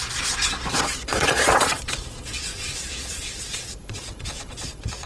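An ink blending tool rubbing and dabbing over a sheet of copy paper, with a louder paper rustle about a second in as the sheet is flipped over. After that the rubbing goes on more faintly.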